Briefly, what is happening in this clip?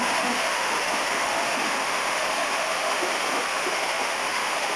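HO scale model train, EMD F7 A+B diesel locomotives pulling a string of boxcars, running on the track.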